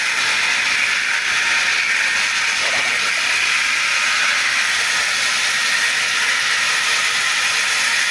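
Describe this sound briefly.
Large log bandsaw mill running steadily: a continuous high-pitched whine and hiss with no breaks.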